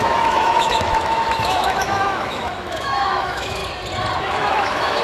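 Basketball game court sound: a ball dribbled on a hardwood floor, with players' and spectators' voices echoing in the arena.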